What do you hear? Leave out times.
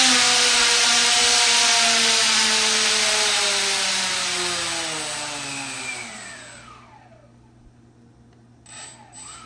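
Drone propeller spinning inside a 3D-printed duct on a static thrust test stand, driven by an electric motor: a loud rushing hiss with a steady motor whine that shifts in pitch a few times.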